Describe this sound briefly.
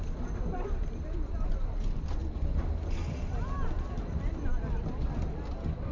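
Field sound of a soccer match: distant shouts and calls from players and the sideline, with scattered light knocks of feet and ball on the turf.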